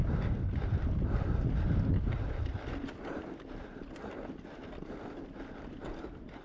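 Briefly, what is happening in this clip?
Mountain bike climbing a steep dirt trail, with wind buffeting the microphone and the rider breathing hard in a repeating rhythm.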